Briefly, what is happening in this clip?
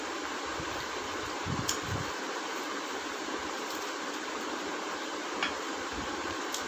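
Steady whooshing noise of a running room fan, with a few soft clicks and smacks of people eating by hand from china plates.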